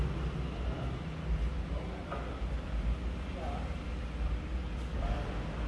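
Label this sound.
car engine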